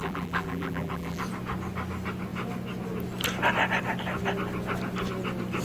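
Husky panting softly and quickly, an even run of about seven short breaths a second, with a faint click about halfway through.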